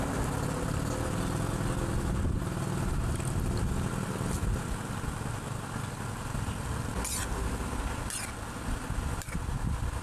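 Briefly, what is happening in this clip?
A wok of vegetable stew simmering and being stirred with a metal utensil, with a few sharp clicks of metal on the pan. A steady low rumble runs underneath throughout.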